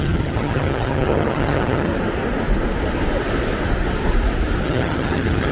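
Ocean surf breaking and washing up the shore in a steady wash, with wind on the microphone.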